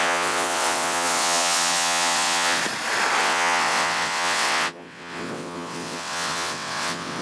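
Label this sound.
car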